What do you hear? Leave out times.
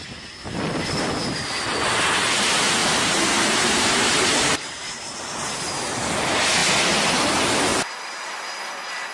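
F/A-18 Super Hornet jet engines running at high power.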